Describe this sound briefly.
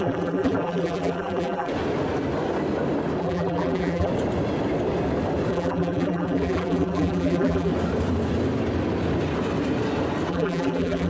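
A Norfolk Southern manifest freight train's cars rolling past close by: a loud, steady rumble and clatter of steel wheels on the rails.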